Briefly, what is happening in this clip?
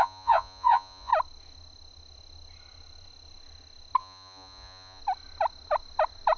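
Turkey calling.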